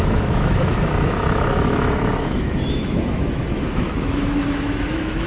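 Motorcycle being ridden on the road: steady engine and road noise.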